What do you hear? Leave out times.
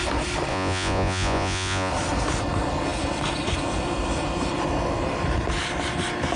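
DeWalt 20-volt cordless vacuum running steadily at full speed, a constant whine over a rushing hiss, with scattered clicks and rattles as leaves and grit from a windshield cowl drain are sucked up the hose.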